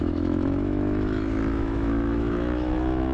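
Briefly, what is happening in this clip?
Single-cylinder four-stroke engine of a Suzuki DR-Z400SM supermoto under way: its pitch falls off as the throttle eases.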